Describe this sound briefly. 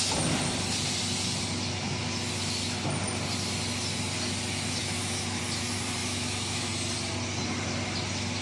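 Blanket roll packing machine running with a steady motor hum and hiss.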